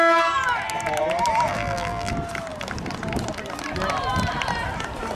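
Full-time hooter at a junior football ground, sounding one steady tone that cuts off about half a second in and marks the end of the game. Players and spectators call out after it.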